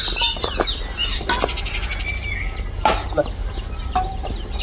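Badminton rackets striking a shuttlecock in a rally: a few sharp hits, the loudest about three seconds in, with birds chirping in the background.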